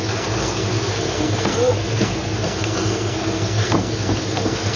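A wooden spatula stirring and scraping through thick sweet-and-sour sauce simmering in a frying pan, with a few light clicks against the pan, over a steady low hum.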